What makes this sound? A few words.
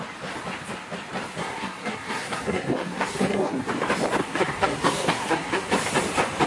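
steam train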